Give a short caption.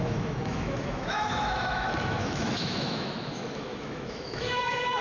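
A basketball bouncing on a wooden gym floor during play, with players' shouts and calls echoing in a large sports hall.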